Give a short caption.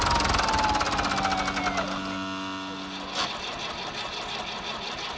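Fordson Super Power Major tractor engine being turned over on its starter motor on the first start attempt after five years standing unused.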